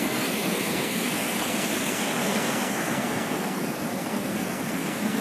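Steady rush of flowing water, an even hiss with no separate splashes or knocks, easing a little about halfway through.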